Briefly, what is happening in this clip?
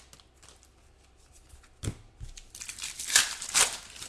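Wrappers of 2016 Contenders football card packs crinkling and tearing as the packs are handled and opened, in two bursts of rustling.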